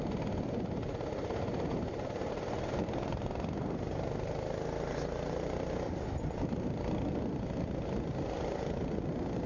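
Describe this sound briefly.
Club rental kart engine running hard around a track, heard from the driver's seat, its pitch rising and falling gently as the kart speeds up along the straights and slows for the corners.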